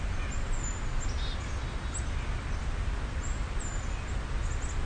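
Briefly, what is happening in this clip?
Steady low background rumble with frequent short, high chirps of small birds in the distance.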